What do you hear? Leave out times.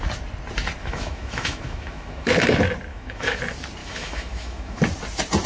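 A cardboard box being opened by hand: soft scrapes and clicks of packing tape and cardboard flaps.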